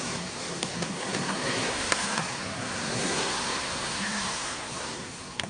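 A steady rushing noise that swells in the middle and eases toward the end, under faint murmuring voices, with a few sharp clicks.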